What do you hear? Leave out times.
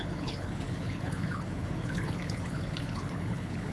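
Water sloshing and dripping in a metal basin as hands scrub and lift a slab of raw pork skin.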